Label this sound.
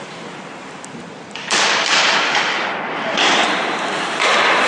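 thuds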